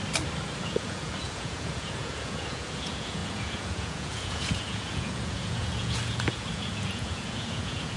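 Outdoor ambience: a steady low background rumble with faint high chirping and a few light clicks.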